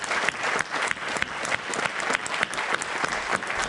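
A congregation applauding: many people clapping steadily together in a large room.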